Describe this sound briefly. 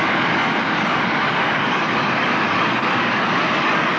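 Twin MiG-21 jet engines of a Big Wind firefighting vehicle running steadily at high power, with water pumped into their exhaust stream: a loud, continuous, unbroken jet noise.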